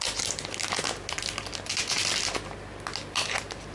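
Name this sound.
booster pack wrapper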